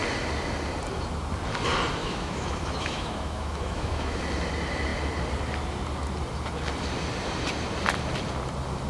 Bradford Peverell, Dorset, UK - Walking Meditation
A short walking meditation ending at 'Being Peace' cottage, New Barn Field Centre, near Dorchester whilst on a weekend retreat. Wind noise intentionally recorded to add to the sense of place. Binaural recording using a matched pair of Naiant X-X microphones attached to headphones.
25 April 2015, 14:30